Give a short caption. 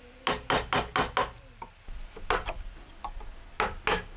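Steel wood chisel being struck into hardwood, sharp taps in quick clusters of four to six, chopping along a mitre joint.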